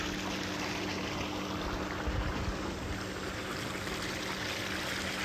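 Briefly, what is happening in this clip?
Water running and trickling steadily in a plunge pool, with a faint low steady hum underneath.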